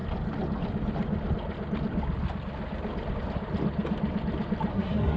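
Yamaha 40 hp outboard motor running steadily, with a low, rapidly pulsing drone; it comes in abruptly a moment in.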